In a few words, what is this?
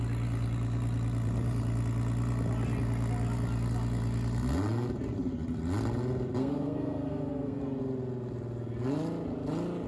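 car engine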